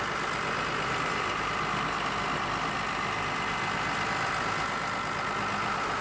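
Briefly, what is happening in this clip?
Engines of portable flood-water pumps running steadily at constant speed.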